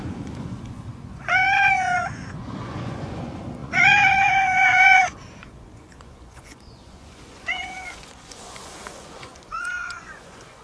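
A brown tabby-and-white cat meowing four times, the second call the longest and loudest, the third a short one.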